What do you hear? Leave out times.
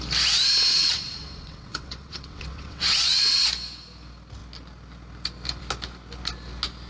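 Cordless drill-driver backing out the housing screws of a rotary hammer.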